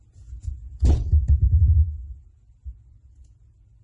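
Handling noise at a work table: a quick run of dull thumps and knocks about a second in, lasting about a second, from hands bumping the tabletop.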